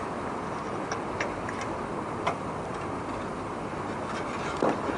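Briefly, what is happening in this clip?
Magnet-fishing rope and magnet being hauled in and handled: a few light ticks.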